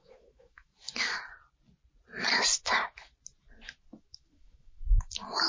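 Soft whispering close to a binaural microphone: two breathy spells, one about a second in and a louder one about two and a half seconds in, with a few small mouth clicks in between.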